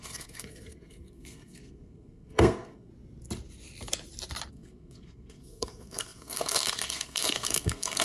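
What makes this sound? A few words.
card pack wrapper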